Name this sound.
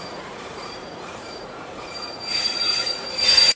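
train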